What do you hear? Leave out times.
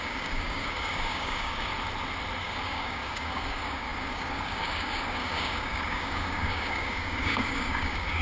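Water washing around a sit-on-top kayak in shallow surf.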